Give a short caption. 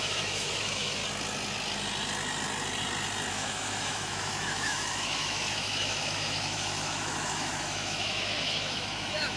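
Sonalika Tiger tractor's diesel engine running steadily while pulling a tine cultivator through tilled soil, with voices of onlookers in the background.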